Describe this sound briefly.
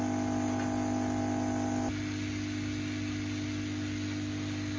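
Hot-air rework station running.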